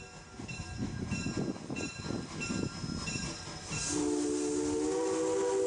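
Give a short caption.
A steam locomotive's multi-note chord whistle sounds the grade-crossing signal: long, long, short, long.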